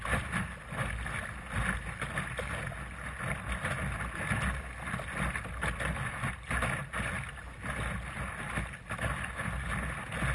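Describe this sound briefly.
Water splashing and slapping against the fiberglass hull of a Sunfish sailing dinghy under sail through a light chop, in irregular slaps over a steady wash, with wind buffeting the microphone.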